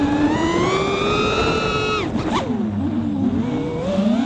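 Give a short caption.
FPV racing quadcopter's brushless motors whining, pitch rising and falling with the throttle.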